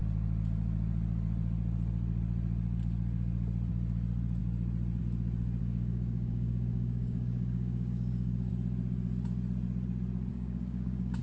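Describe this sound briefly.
John Deere 3020's four-cylinder diesel engine running low.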